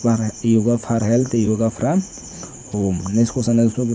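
Steady high-pitched insect trill, the chirring of crickets, running behind a man talking.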